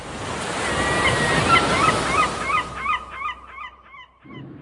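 Birds honking in a rapid series of short calls, about three a second, over a rush of surf that swells up and fades out about three and a half seconds in; the calls carry on a little longer.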